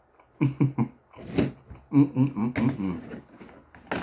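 A man with a mouthful of sushi and wasabi making a run of short closed-mouth hums, sharp breaths and mouth smacks while chewing, starting about half a second in.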